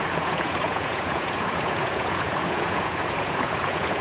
茅埔坑溪, 茅埔坑溼地公園 Puli Township - Stream sound
Stream sound
Zoom H2n MS+XY